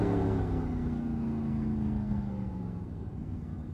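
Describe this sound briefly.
Motorboat tender's engines running.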